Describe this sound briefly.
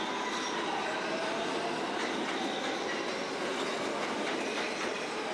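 New York City subway trains running through an underground station, a steady rumble of wheels on rails. Wheels squeal over it in drawn-out high tones that slide up and down in pitch.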